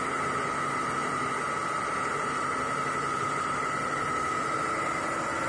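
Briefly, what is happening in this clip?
Electric diamond core drill on a rig stand running steadily as it wet-cuts a hole through a concrete floor slab, a constant high motor whine over grinding noise.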